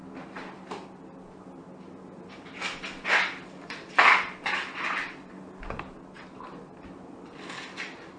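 A cat eating fish off a small plate on a tile floor: a few short clatters and scrapes of the plate, loudest between two and a half and four and a half seconds in, with another near the end, over a faint steady low hum.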